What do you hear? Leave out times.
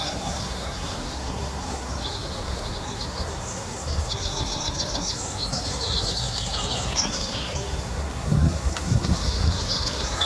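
Small songbirds singing, with quick chirps and fast trills of rapidly repeated high notes.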